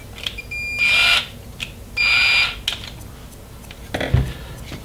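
Small cordless electric screwdriver running in two short bursts of high whine, each about half a second, driving screws into the RC truck's roof light bar. Light clicks and knocks of handling plastic parts and tools sit between the bursts, with a firmer knock about four seconds in.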